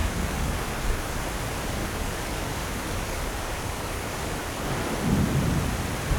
One Hour Thunder & rain during the night in the middle of the bananas trees, in Veracruz.
Recorded by a setup ORTF with 2 Schoeps CCM4
On a Sound Devices Mixpre6 recorder
During a residency at Casa Proal (San Rafael, Veracruz)